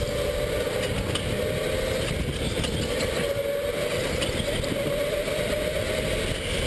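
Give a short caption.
Electric indoor go-kart's motor whining under way, the pitch climbing on each straight and falling back into the corners several times over, with a steady rushing noise underneath.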